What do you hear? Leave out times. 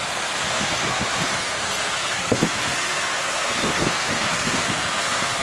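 Heavy surf breaking and churning, a steady roar of wash, with wind buffeting the microphone in a few short low gusts.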